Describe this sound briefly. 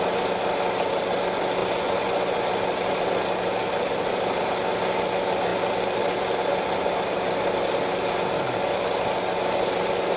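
Film projector running with a steady mechanical whir and hum that never changes in level.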